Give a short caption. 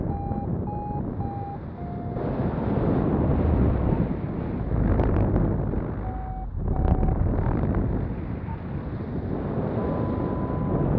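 Wind rushing over the microphone in flight.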